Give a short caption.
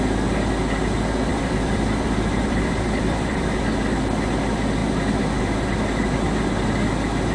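HVAC unit humming: a deep steady drone under an even rushing noise, with faint high whining tones on top.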